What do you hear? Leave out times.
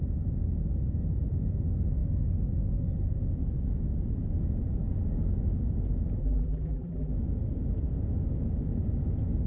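Airbus A320 cabin noise heard from a window seat: a steady low rumble of the jet's engines and airflow.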